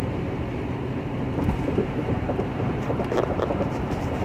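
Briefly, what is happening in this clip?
Car cruising at highway speed, heard from inside the cabin: steady tyre and road noise with a constant low hum.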